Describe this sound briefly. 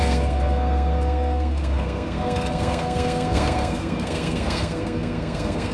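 2007 Orion VII hybrid bus with a Cummins ISB diesel and BAE Systems HybriDrive, standing and running, heard from behind.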